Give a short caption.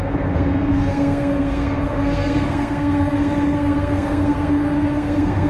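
Vintage electric train running through an underground tunnel, heard from inside the driver's cab: a steady electrical hum over wheel and rail running noise with faint clicks.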